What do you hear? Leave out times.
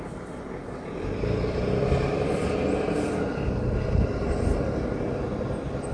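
Street traffic passing, heard from inside a parked car: a continuous low rumble with vehicles swelling past.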